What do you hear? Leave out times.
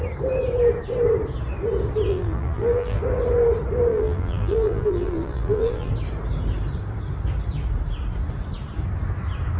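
Birds calling.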